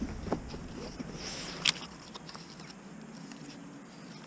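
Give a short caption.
Hands handling a folding camera drone (Ruko F11GIM2) taken from its soft case, its plastic arms being swung open.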